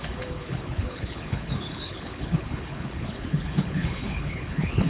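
Small birds chirping in short, scattered calls, with one rising call near the end, over a low, steady outdoor rumble.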